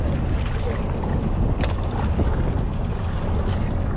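Wind buffeting the microphone aboard a fishing boat at sea: a steady low rumble with rushing noise, and a brief click about two seconds in.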